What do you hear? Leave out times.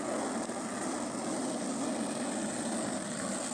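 Skateboard wheels rolling over rough asphalt.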